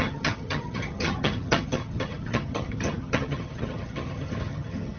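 Colored pencil scratching on paper in quick back-and-forth shading strokes, about four a second, growing fainter after about three seconds.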